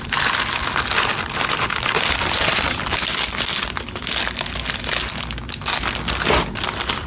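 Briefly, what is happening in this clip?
Plastic mailer bags crinkling and rustling as a parcel is handled and opened, with scissors cutting through the plastic.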